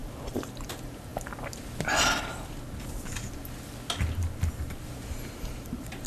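Someone eating pho: chewing, with small clicks of a wooden spoon and chopsticks against the bowls and one louder slurp about one and a half seconds in.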